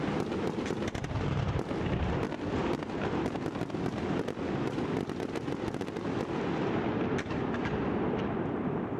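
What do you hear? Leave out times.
Fireworks display.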